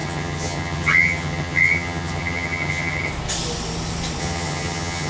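Steady low hum of a standing Randen tram (straight air brake system), heard from the cab. Two short rising chirps come about one and two seconds in. A sudden hiss of air about three and a half seconds in is typical of the air brake.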